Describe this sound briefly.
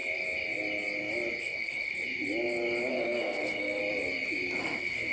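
Night insect chorus of crickets, a steady high trilling with rapid pulses.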